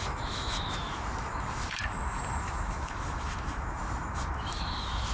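Wind buffeting the microphone as a steady low rumble, with a sharp click about two seconds in and two short high chirps, one about half a second in and one near the end.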